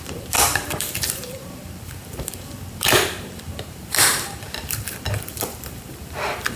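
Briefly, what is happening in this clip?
Hands kneading clay and slime.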